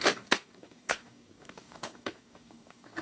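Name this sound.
plastic packaging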